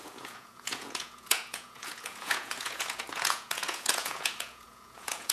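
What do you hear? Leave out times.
Plastic potato chip bag crinkling in irregular bursts as it is handled and turned over, with short pauses between.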